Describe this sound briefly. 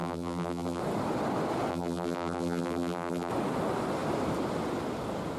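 Sea surf washing against a concrete breakwater, mixed with wind buffeting the microphone.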